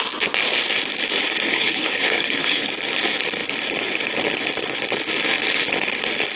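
Stick (arc) welding on a steel plate: the electrode strikes with a few sharp crackles, then burns with a steady crackle for about six seconds before the arc is broken off suddenly.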